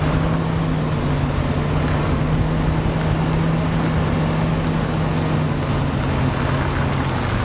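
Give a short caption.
Western Star semi tractor's diesel engine running and moving off at low speed.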